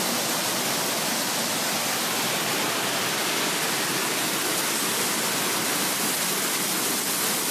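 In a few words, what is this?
wind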